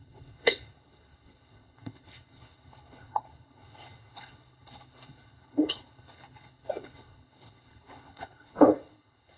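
Kitchen handling noises: a few separate light knocks and clinks of a bottle and dishes being moved and set down, the loudest about eight and a half seconds in, with soft rustling between.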